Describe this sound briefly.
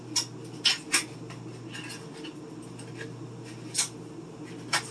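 Scattered light clicks and taps with a little faint rustling, from hands handling a stick of butter and kitchen things before cutting it into pats, over a steady low hum.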